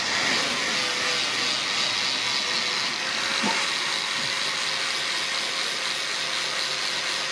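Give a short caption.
Electric angle grinder with an abrasive disc grinding a steel knife blade: a steady motor whine under a hissing grind of disc on steel, wavering slightly as the disc is pressed and moved along the blade.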